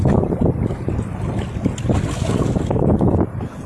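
Wind buffeting the microphone on a small open boat at sea, a low, uneven rumble in gusts that eases briefly near the end.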